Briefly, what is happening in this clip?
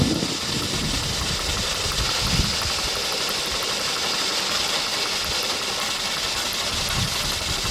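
Stuart model beam engine running on live steam.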